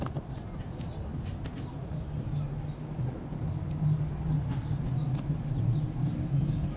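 Outdoor ambience: a steady low rumble with short, faint bird chirps scattered through it and a few light clicks near the start.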